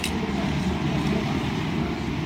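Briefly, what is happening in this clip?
Robocar Poli plastic transforming toy being folded by hand from robot into car: a few sharp clicks of plastic parts snapping into place.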